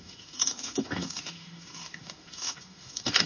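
Scattered small clicks and rustles of things being handled, in short clusters about half a second in and again near the end.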